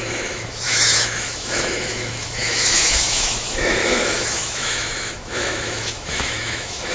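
A person breathing close to the microphone, several soft breaths about a second long each, over a faint steady low hum.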